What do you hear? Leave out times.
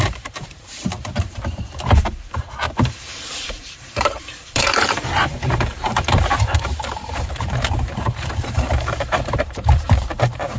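A 2015 Hyundai Sonata's plastic dashboard trim being pried at and handled: irregular clicks, taps and knocks.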